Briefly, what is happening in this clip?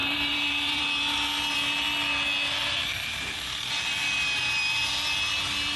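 Electric rotary polisher running with a steady motor whine as its foam pad buffs fresh car paint.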